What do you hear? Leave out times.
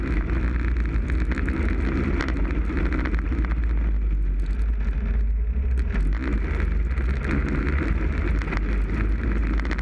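Snowmobile engine running steadily at speed, with heavy wind rumble on the microphone.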